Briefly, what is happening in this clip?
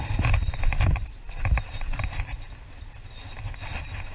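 Daiwa Theory spinning reel being cranked to retrieve a lure.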